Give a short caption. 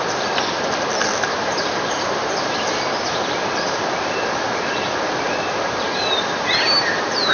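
Steady rushing of a large waterfall in flood, heard from a distance, with a thin steady high tone underneath. Birds call over it.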